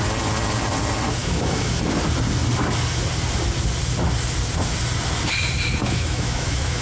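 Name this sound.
welding arc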